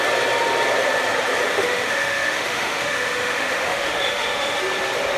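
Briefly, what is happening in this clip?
Model trains running on a three-rail layout: a steady whirring rumble of wheels and motors on the track, with faint steady tones over it.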